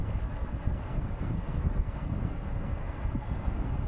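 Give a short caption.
Rear-loading garbage truck running as it empties a wheeled waste bin into its compactor, a steady low rumble, mixed with wind buffeting the microphone.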